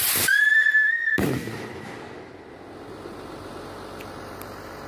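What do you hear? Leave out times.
Whistle rocket motor burning STRIKE whistle fuel while lifting a payload of almost a kilo.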